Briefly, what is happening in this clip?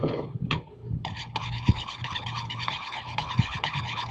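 Metal spoon stirring a thick yogurt, egg white and lemon mixture in a bowl, scraping against the bowl in a fast, continuous rhythm.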